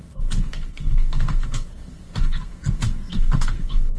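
Light, irregular clicks and taps in quick succession, about a dozen, with the loudest near the end.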